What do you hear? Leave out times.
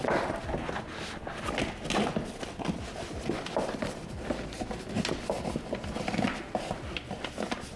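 Handling of a Yeti Panga dry duffel bag: irregular rustling, crinkling and small knocks as its stiff waterproof zipper is pulled open and the coated fabric is handled.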